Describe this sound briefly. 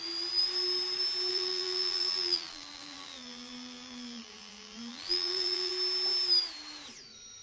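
Brushless motors of a 7-inch FPV quadcopter spinning with no propellers fitted.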